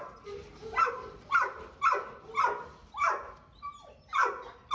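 A dog barking over and over, about eight short barks roughly half a second apart, each dropping in pitch, with a brief pause near the end.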